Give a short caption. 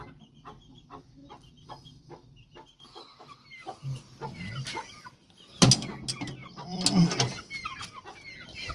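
Chickens clucking.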